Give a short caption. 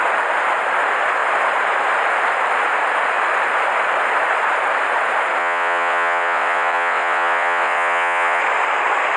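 Mountain headwater stream rushing over granite boulders and small cascades: a steady, unbroken water noise.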